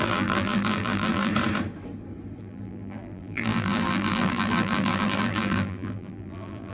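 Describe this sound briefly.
MIG welding arc on steel, tack-welding stair brackets to a square steel tube.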